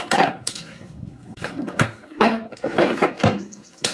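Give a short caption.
Metal pipe clamps being fitted and tightened across pine boards: a scattered series of knocks, clicks and clacks of metal on wood.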